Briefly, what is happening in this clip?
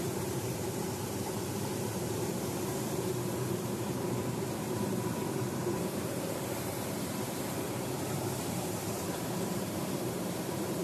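Impulse (Pelton wheel) turbine test rig running, its nozzle jet driving the runner: a loud, steady machine drone with a low hum and a hiss of water spray.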